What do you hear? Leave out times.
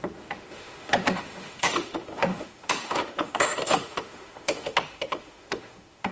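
Metal hand tools working on an Arctic Cat snowmobile's steering post and linkage: irregular metal clicks, clinks and ratchet-like clicking throughout.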